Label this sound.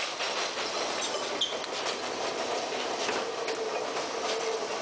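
subway train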